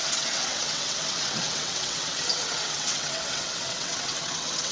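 Hot oil sizzling steadily as bonda fritters deep-fry in a kadai, with a few faint pops.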